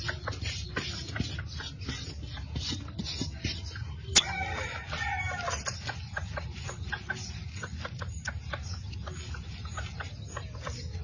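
Aluminium foil crinkling and clicking under hands as food is handled on it, with the sharpest click about four seconds in. A hen clucks briefly just after that, over a low steady rumble.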